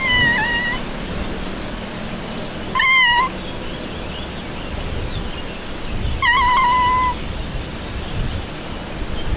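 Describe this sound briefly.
An animal giving seven high, pitched calls.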